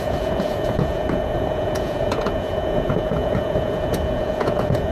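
Phillips screwdriver turning the small screws out of a slim DVD drive's sheet-metal case: scattered light clicks and ticks of the tip in the screw heads and against the metal, the sharpest about half a second in, over a faint steady hum.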